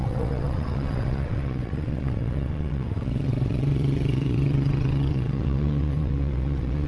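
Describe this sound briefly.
149 cc Kavan S automatic scooter under way: steady engine drone mixed with wind and road rumble on a handlebar-mounted action camera, with other traffic around.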